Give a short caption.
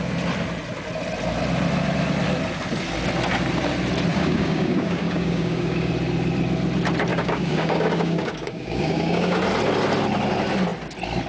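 Carbureted AMC 401 V8 of a 1974 Jeep Cherokee running close by, loud, with the throttle rising and falling and several brief dips.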